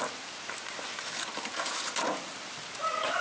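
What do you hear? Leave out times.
Chickens calling.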